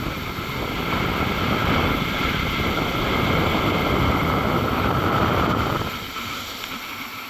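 Rushing noise of a downhill run on skis: wind on the microphone with skis sliding over snow. It builds for about six seconds, then eases off near the end.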